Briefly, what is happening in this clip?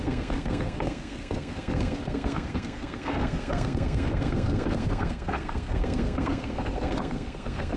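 Specialized Status mountain bike riding down a rough dirt trail: steady rumbling noise from the knobby tyres over gravel and roots, with the bike rattling and wind buffeting the camera microphone.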